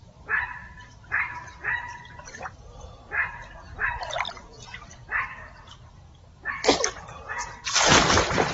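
A dog yips repeatedly in short calls, about one a second. About six and a half seconds in, water splashes briefly, then splashes louder for over a second, over a low steady rumble.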